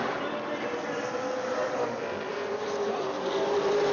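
Late model stock car race engines running on an oval track: a steady, loud drone from the field with its pitch wavering slightly.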